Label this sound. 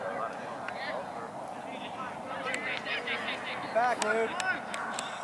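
shouting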